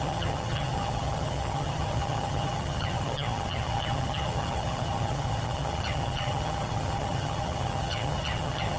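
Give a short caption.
Bald eagles at the nest giving bouts of short, high chittering notes, several quick notes to a bout, five bouts in all, over a steady low background rumble.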